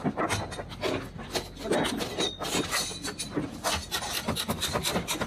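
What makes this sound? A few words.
construction work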